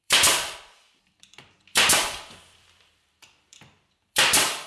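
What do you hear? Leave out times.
Nail gun firing nails into wooden door casing.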